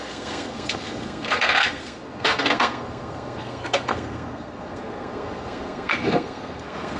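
Scattered knocks and clatter of lumber and tools being handled during wooden framing work, with a cluster of rattling knocks about one and a half to two and a half seconds in and a single sharp knock about five and a half seconds in.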